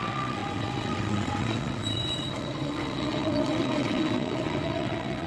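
Street traffic: motor vehicles running and passing on the road, a steady rumble with slowly shifting engine tones. A short high ring comes about two seconds in.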